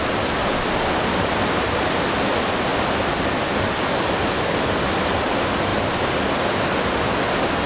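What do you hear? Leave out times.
Whitewater rapids of a mountain river, rushing steadily.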